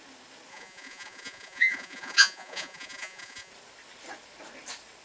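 Chihuahua giving two short, high-pitched squeaks about two seconds in, the second louder, followed by a few fainter sounds.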